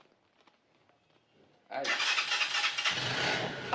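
A new motorcycle's engine started about halfway through, then running with a steady low note from about three seconds in, with loud voices over it.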